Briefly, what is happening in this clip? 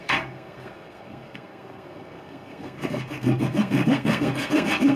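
Razor saw cutting through the thin wooden strips of a wing rib, trimming their ends flush in straightforward cuts. Two bouts of quick back-and-forth saw strokes.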